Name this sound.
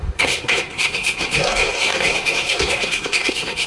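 scraping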